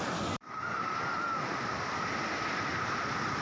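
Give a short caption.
Ocean surf breaking and washing up onto a sandy beach, a steady rushing wash.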